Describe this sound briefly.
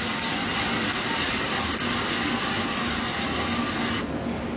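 Freshly roasted coffee beans pouring out of a drum roaster's door into the cooling tray, a dense rattling hiss of beans over the steady noise of the roaster and cooling-tray fan and stirring arms.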